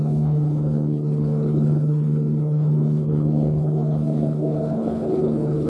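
Steady low humming drone, with sustained higher tones above it that change every second or two.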